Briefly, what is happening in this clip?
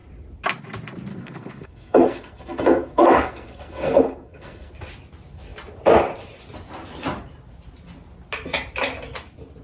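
Hand work on a surfboard: tools and parts being picked up, set down and rubbed against the board, heard as scattered knocks, clunks and scraping.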